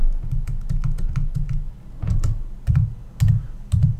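Typing on a computer keyboard: a run of irregular keystroke clicks, with a few heavier key thumps in the second half.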